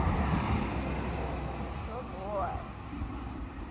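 A pickup truck passing on the road, its noise loudest at the start and fading away over the next couple of seconds. A brief wavering, pitched sound follows about two seconds in.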